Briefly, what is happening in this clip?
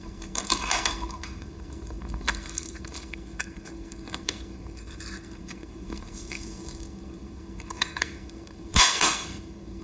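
Small plastic toy cases being handled and snapped open and shut.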